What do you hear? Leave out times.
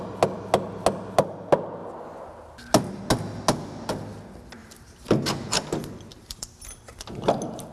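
Impact wrench hammering in long runs.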